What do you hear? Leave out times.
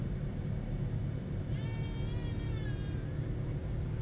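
Steady cabin noise inside a Boeing 787-10 airliner.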